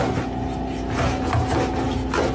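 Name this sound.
mop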